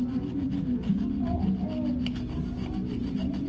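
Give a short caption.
Screwdriver tip scraping carbon deposits off an aluminium scooter piston crown in quick, short rasping strokes. A low hum runs underneath.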